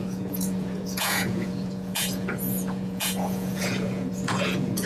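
A few faint, short clatters and rustles, roughly one a second, over a steady low hum.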